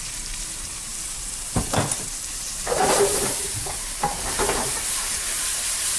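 Fried salmon pieces sizzling in a hot wok as water goes in, with a wooden spatula stirring and knocking against the pan several times from about one and a half seconds in.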